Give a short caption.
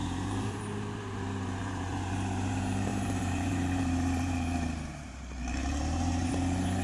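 Caterpillar D6R XL bulldozer's diesel engine working hard.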